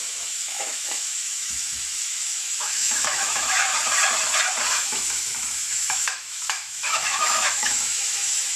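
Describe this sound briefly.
Chopped onion and garlic sizzling in oil and ghee in an aluminium frying pan, with a metal spoon scraping and clicking against the pan as it is stirred.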